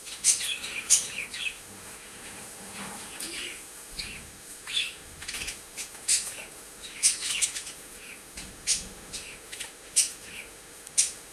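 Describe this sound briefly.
Flock of budgerigars chirping and chattering.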